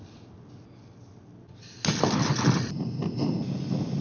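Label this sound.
butane torch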